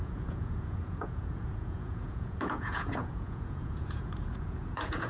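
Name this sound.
plastic jar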